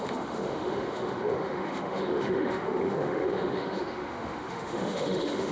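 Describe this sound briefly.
Birds chirping outdoors: short, high calls from small birds come and go over a low rushing background that swells slowly.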